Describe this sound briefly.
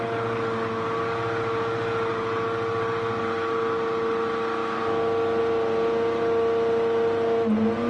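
Electric countertop blender motor blending a protein shake.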